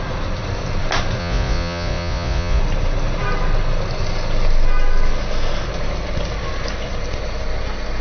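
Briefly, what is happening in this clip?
Chicken pieces going into a metal pot of hot spiced oil and being stirred.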